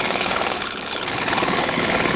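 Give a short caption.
1971 Evinrude Mate 2 hp single-cylinder two-stroke outboard motor running steadily with a fast, even firing beat.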